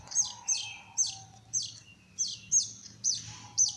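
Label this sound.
canary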